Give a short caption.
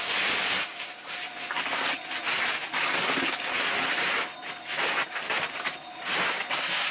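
Plastic bin bag and food packaging rustling and crinkling as rubbish is picked off the floor and dropped into a black garbage bag, with many short clicks and knocks of items landing.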